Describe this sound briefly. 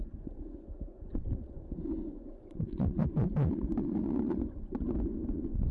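Muffled underwater sound of water moving around a submerged camera during snorkeling: a steady low rumble with a few sharp clicks.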